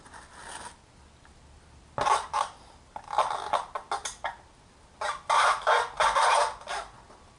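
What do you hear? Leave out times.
Packaging being handled in a run of short scratchy bursts: plastic wrap rustling and a styrofoam packing base squeaking and crunching under the hands.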